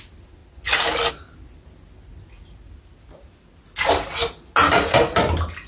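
Kashmiri pink tea splashing in a steel saucepan as a ladle scoops it up and pours it back. There is one short splash about half a second in, then repeated louder splashes from about three and a half seconds in.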